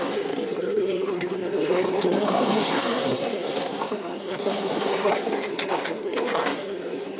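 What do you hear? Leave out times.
Scrap metal being dragged and dropped off a trailer.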